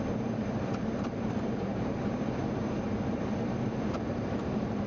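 Steady airliner cockpit noise on final approach: a constant rush of airflow with a low engine hum. A few faint clicks come through.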